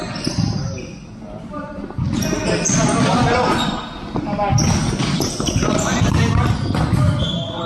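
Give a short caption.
Futsal ball being kicked and bouncing on a sport-tile court, the impacts coming irregularly, with players' voices calling out over the play in a large echoing hall.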